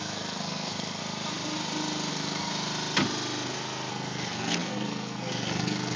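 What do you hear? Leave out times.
Small engine of a ride-on concrete power buggy running as it is driven about, its level rising and falling a little with the throttle. A few sharp knocks sound over it.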